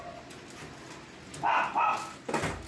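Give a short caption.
Poodle puppies scrabbling and bumping about on the plastic slatted floor of their cage, with scattered knocks and rustling.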